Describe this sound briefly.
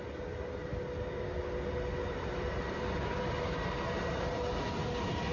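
Electric locomotive hauling a container freight train running through the station.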